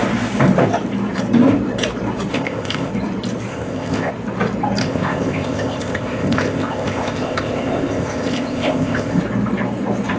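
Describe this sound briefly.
A person chewing food eaten by hand, with scattered small clicks and a few louder mouth noises, over a steady low hum.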